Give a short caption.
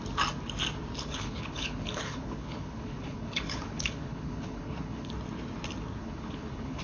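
Close-up chewing of Doritos tortilla chips and a tuna sandwich.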